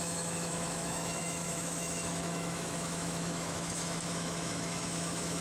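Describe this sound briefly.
Long-reach demolition excavator's engine running steadily, a constant hum.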